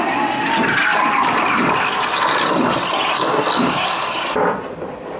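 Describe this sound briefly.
Espresso machine's steam wand frothing milk in a small pitcher.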